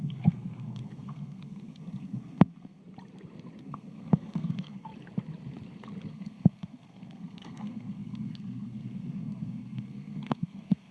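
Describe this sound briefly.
Muffled underwater sound picked up by a submerged camera.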